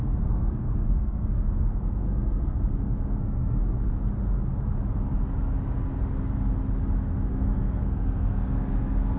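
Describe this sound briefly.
Car driving at motorway speed on the autobahn: a steady rumble of tyres and engine, with a couple of gentle swells in the road hiss.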